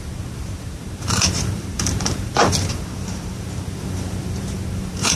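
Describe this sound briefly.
Metal hand snips cutting through a thin wooden craft stick, a few short sharp snaps as the pieces are cut off.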